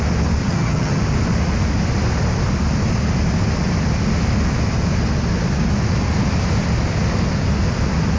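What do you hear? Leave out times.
Steady rush of wind and a single-engine light aircraft's engine and propeller running in flight, picked up by a camera mounted outside the plane. The noise is loud and unchanging, heaviest in the low end.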